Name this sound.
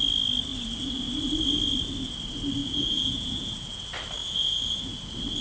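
insect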